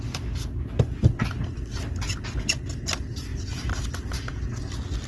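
Cardboard collector's box for a diecast model truck being cut open with a knife and handled: scattered scrapes, rustles and small clicks, with two sharper taps about half a second in.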